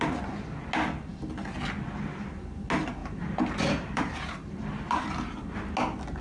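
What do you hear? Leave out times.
Spoon clinking and scraping against the pan while thick gravy is stirred.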